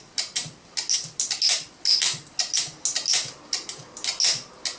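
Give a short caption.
Turquaz speargun camera mount's locking mechanism being snapped open and shut again and again by hand.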